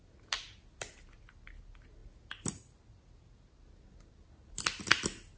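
Sharp plastic clicks from lip gloss tubes and their wand caps being handled, with a quick run of louder clicks about four and a half seconds in.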